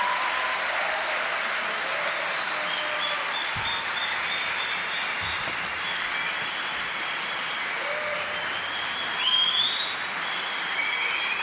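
Large audience applauding, with high whistles rising over the clapping about nine and a half seconds in and again near the end.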